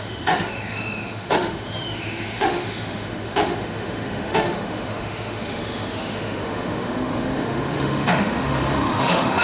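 A series of sharp knocks, five about a second apart, then a few more at irregular spacing, over a steady low background rumble.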